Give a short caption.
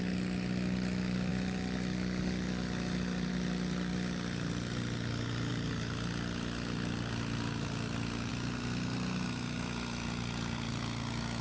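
Twin-cylinder garden tractor engine running steadily at high speed under load while pulling a weight-transfer sled.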